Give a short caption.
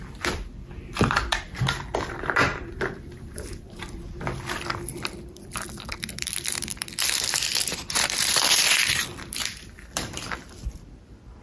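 A few light plastic clicks as small toy pieces are snapped together.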